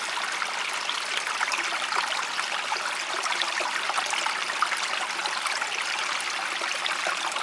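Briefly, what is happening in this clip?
Flowing water running steadily, an even rush with fine splashing and trickling.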